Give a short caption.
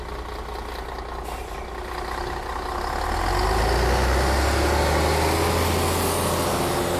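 MAN NG 313 articulated city bus engine pulling under load.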